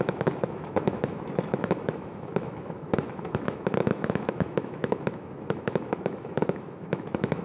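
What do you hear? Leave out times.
Fireworks display.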